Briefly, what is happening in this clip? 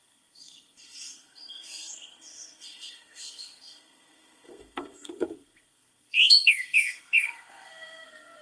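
Orange-headed thrush (anis merah) singing.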